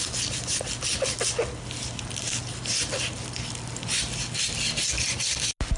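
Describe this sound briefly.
Chef's knife sawing through boiled beef tendon and shank on a cutting board.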